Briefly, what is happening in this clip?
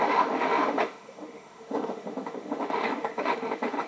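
Audio of a video playing through a tablet's small speaker.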